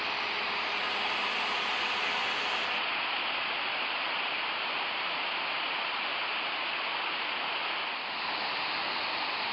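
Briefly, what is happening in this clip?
Mele Cascades waterfall: water rushing steadily over rock steps and falling into pools, a constant even rush of water.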